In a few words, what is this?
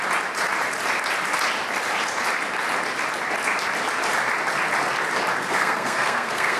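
applause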